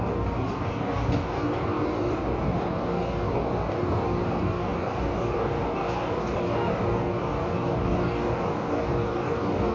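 MTR M-Train subway car running between stations, heard from inside the car: a steady rumble from the wheels and track under a constant hum of several steady tones. Neither rises nor falls.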